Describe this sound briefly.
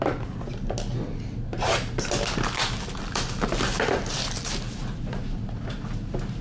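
Trading-card pack wrappers being torn open and crinkled by hand, in several irregular bursts of tearing and crackling.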